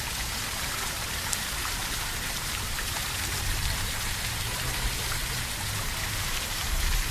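Ornamental park fountain's jets splashing into its stone basin: a steady hiss of falling water. A low rumble swells in the middle and is loudest near the end.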